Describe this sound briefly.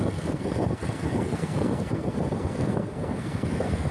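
Steady rushing wind and road noise from a moving vehicle, with the wind buffeting the microphone.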